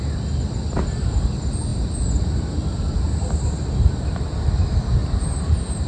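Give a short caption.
Evening outdoor ambience: a steady high drone of insects such as crickets.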